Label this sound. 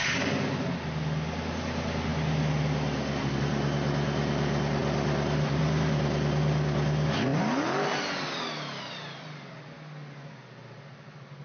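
car engine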